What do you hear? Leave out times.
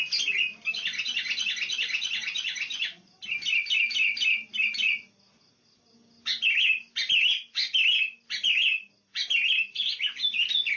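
Sooty-headed bulbul singing in quick runs of bright chirping notes.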